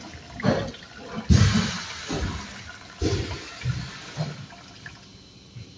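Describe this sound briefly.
Transmission fluid pouring from the transaxle's open axle bore into a plastic drain pan, a splashing trickle that swells and eases.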